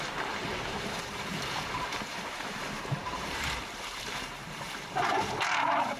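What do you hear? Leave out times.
River water splashing and sloshing as young elephants play in it.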